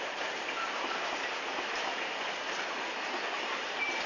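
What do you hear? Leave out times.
Freight train of aggregate hopper wagons rolling past, the wheels clattering steadily over the rail joints with a continuous rumble.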